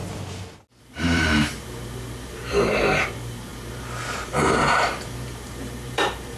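A person taking three loud, harsh breaths or gasps, a second or more apart, followed near the end by a single sharp click.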